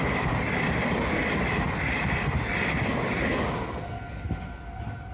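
Meitetsu electric train running past through a level crossing, a loud rushing rumble of wheels on rail that fades about three and a half seconds in. As it fades, the crossing's warning bell is left ringing steadily.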